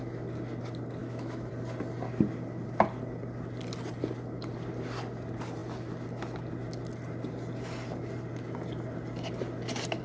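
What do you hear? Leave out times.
Mouth chewing cornstarch, with soft crunching and crackling and a few sharper crunches scattered through. A steady low hum runs underneath.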